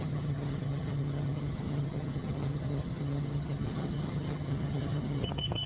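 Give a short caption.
Steady cockpit noise of a MiG-29 in flight: its twin turbofan engines and the rushing airflow make a loud, constant low drone with a hiss above it.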